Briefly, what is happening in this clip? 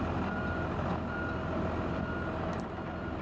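Komatsu PC78MR-6 mini excavator's four-cylinder turbo diesel engine running steadily, with its travel alarm beeping in a regular, even rhythm: a sign the machine is tracking.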